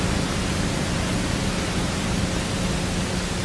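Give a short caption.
Steady hiss with a faint low hum: background noise of the soundtrack, with no other sound standing out.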